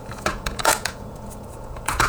Sound effects > Objects / House appliances
A nintendo switch game case opening and closing.